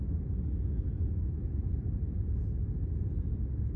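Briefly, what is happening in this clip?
Airbus A321neo cabin noise on landing approach: a steady low rumble of engines and airflow heard from inside the passenger cabin, with the wing flaps extended.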